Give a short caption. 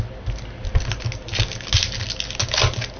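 2016 Topps WWE Undisputed trading cards being handled and flicked through by hand.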